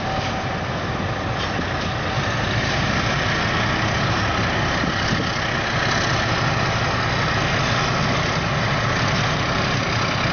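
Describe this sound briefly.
Diesel shunting locomotive's engine running as it hauls freight wagons closer.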